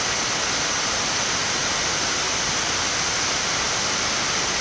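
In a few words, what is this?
cockpit airflow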